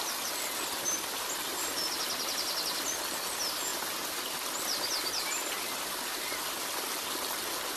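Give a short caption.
Steady running water of a stream.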